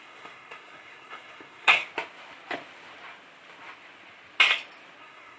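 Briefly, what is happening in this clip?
Hands kneading semolina dough in a metal pot.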